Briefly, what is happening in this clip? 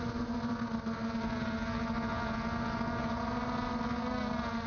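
MJX Bugs 3 quadcopter's brushless motors and propellers in flight, a steady droning hum whose pitch wavers slightly, with a rumble of wind beneath.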